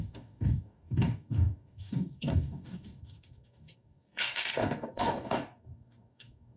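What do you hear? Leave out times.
Irregular knocks and clunks of metal tools and parts being handled and set down at a metal lathe, coming in clusters with short quiet gaps between.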